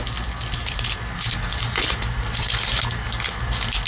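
Foil wrapper of a Magic: The Gathering booster pack crinkling and tearing as it is pulled open by hand, a run of irregular sharp crackles.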